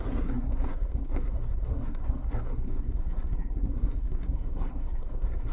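Vehicle driving over a rough dirt track: a steady low engine hum under dense tyre and road rumble, with irregular knocks and rattles as it jolts over the bumps.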